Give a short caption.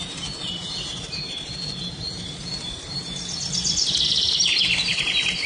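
Bird chirping in a few short bursts of rapid trills.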